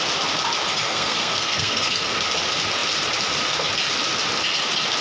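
Heavy rain mixed with hail pelting down on a tiled floor and surrounding surfaces, a dense, steady hiss.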